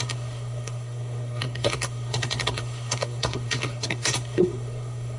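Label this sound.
computer keyboard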